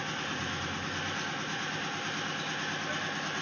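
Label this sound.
power drill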